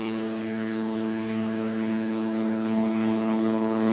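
Cruise ship Viking Star's horn sounding one long, steady, deep blast that starts abruptly.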